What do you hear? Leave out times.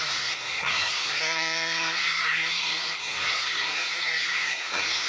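Maestro mini chainsaw's two-stroke engine running under load, ripping lengthwise through a coconut palm trunk.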